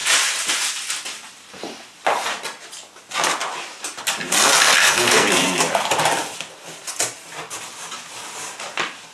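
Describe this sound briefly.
Cardboard flat-pack box being opened and handled.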